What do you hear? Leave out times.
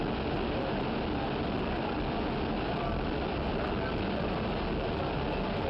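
Staten Island Railway train running at speed, heard from inside the car: the steady noise of wheels on the rails and the moving car.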